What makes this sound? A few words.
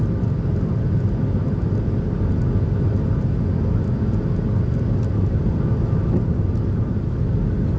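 jet airliner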